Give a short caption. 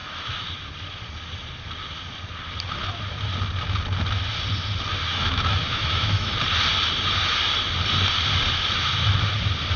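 Jet ski engine and jet pump running hard at speed, with the hiss of water spray alongside.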